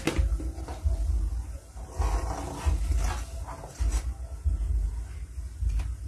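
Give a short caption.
Baby monkey making small whimpering and panting sounds, among short clicks and knocks.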